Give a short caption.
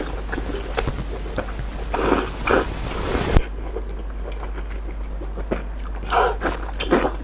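Close-up wet eating sounds of a person biting and chewing soft, fatty spicy offal: scattered lip smacks, sticky squelches and short clicks.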